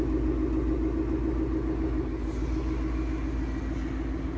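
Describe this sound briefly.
Ford Mustang GT 5.0 V8 with long-tube headers, Corsa Sport axle-back and a double H pipe, idling steadily just after starting.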